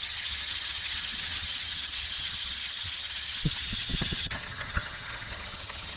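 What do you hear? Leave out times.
Thick oiled chuck steak searing in a dry, preheated cast-iron pan: a steady, even sizzle as the meat browns.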